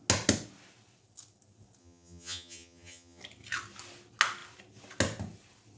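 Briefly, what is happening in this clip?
Raw eggs being cracked into a plastic mixing bowl: quiet shell crackles and taps, with a few sharp knocks.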